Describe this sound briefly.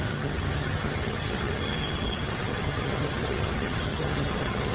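N scale model train running on the layout: a faint electric-motor hum and the rumble of small wheels on the rails.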